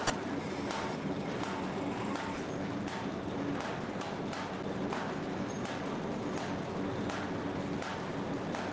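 Automatic paper bag making machine running: a steady mechanical clatter with a regular knock a little more than once a second, and one sharp click just under half a second in.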